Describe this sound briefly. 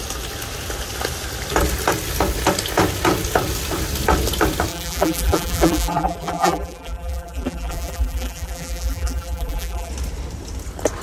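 Bacon frying in a metal baking pan over a propane camp-stove burner.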